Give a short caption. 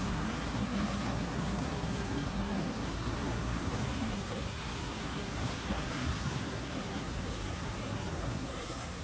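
Steady road traffic noise of vehicles running past.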